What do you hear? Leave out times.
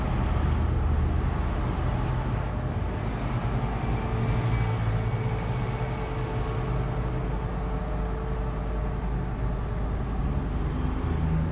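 Sewer or drain pumping truck at work, its engine and pump running in a steady, noisy drone.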